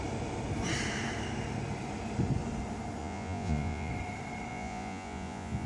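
Diesel engines of a CrossCountry HST's Class 43 power cars droning steadily as the train pulls away, the sound slowly fading with distance.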